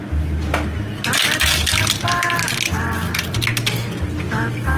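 Sesame seeds sprinkled over egg-washed braided brioche dough in parchment-lined pans: a scatter of small dry ticks, thickest from about one to two seconds in.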